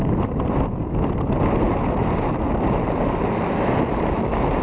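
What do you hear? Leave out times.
Airflow buffeting the microphone of a camera on a selfie stick during a tandem paraglider flight, a loud, steady rushing with brief dips.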